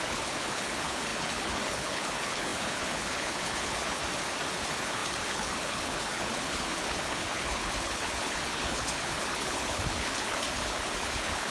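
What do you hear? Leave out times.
Steady rain falling on a wet street, an even, unbroken hiss.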